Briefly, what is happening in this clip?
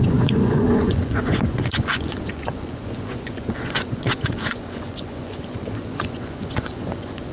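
Close, quiet eating sounds: chewing and lip-smacking on chocolate cookie ice cream, with sharp clicks and scrapes of a spoon in the ice cream cup.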